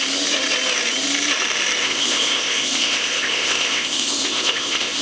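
Countertop blender running continuously, blending a frozen banana and mango passion fruit sorbet daiquiri. The motor's pitch dips and rises a little as the load shifts.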